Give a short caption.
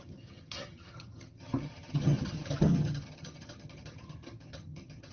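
Wooden spoon stirring thick, lumpy flour-and-water paste in a metal pot: a run of small clicks and scrapes of the spoon against the pot.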